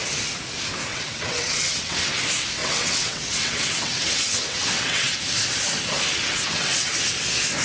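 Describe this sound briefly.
Narrow-gauge 2-10-2 tank steam locomotive 99 7235 starting away with its cylinder drain cocks open: a loud hiss of steam from the cylinders with exhaust chuffs.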